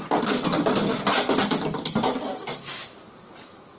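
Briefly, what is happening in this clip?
Metal window track being worked loose and pulled out of a stripped car door shell.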